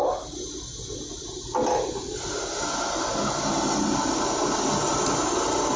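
Bench grinder's electric motor switched on and spinning up, a sharp knock just under one and a half seconds in, then a steady scraping whir as the threaded end of a steel fuel oil high-pressure pipe is held against the wire-brush wheel to buff the threads clean.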